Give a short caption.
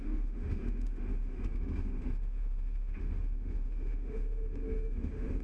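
Tractor-pulled grain cart running across a field.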